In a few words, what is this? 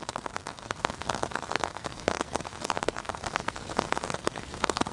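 rain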